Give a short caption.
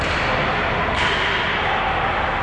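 Ice hockey rink during play.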